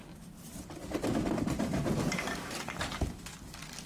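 Rummaging in a cardboard box of metal roof-rack clamps and bolts: rustling packaging and light clinks of metal parts, busiest for a couple of seconds from about a second in, ending with one sharp knock.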